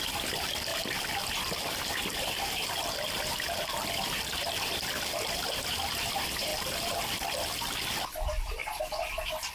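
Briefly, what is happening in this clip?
Creek water running steadily.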